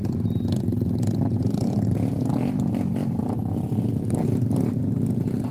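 Small motorcycle engines running steadily as a group rides along, heard from aboard one of the bikes.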